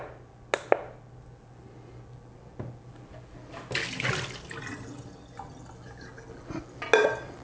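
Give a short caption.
Water poured from a pitcher into a textured metal jar standing on a glass-platform kitchen scale.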